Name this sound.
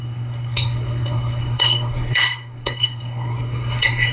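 fork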